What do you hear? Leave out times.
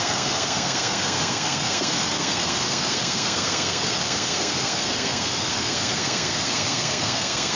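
Steady, unbroken rush of a waterfall.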